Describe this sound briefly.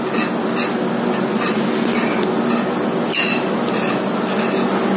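Small metallic clicks and ticks as the screw-on end cap of a chrome telescopic baton is unscrewed and handled.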